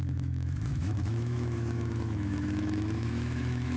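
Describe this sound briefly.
Turbocharged Polaris Boost snowmobile's two-stroke engine, heard across several cut-together riding clips, revving up and down in pitch.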